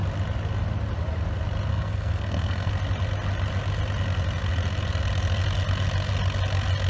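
Vintage tractor engines idling together, a steady low hum that grows slowly louder, with the pair hitched in tandem to a pulling sled waiting to start.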